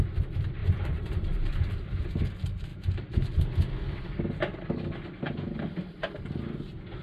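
Paintbrush dabbing epoxy resin into fibreglass chopped strand mat, with a low steady rumble underneath. A few sharp taps come about halfway through and again near the end as the brush knocks against a plastic mixing cup.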